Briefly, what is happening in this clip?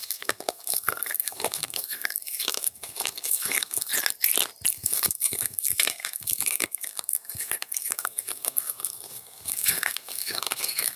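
Pieces of baked clay pot being bitten and chewed close to the mouth: dense, irregular crunching and crackling with no pause.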